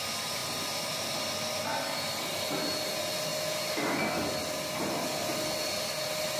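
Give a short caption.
Electric paint spray gun running, a steady blowing hiss with a motor whine as it sprays paint onto a steel pipe.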